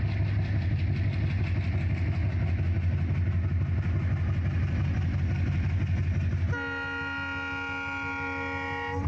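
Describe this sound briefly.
ALCO WDG-3A diesel locomotives approaching with their engines running in a steady low drone.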